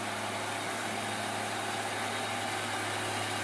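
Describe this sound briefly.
Heavily loaded diesel cargo truck climbing a steep grade, its engine running at a steady note that grows louder as it comes up close.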